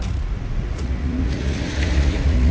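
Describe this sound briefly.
Car driving on a rain-soaked street: wind buffeting an exposed roof-mounted microphone, and tyres hissing on wet pavement.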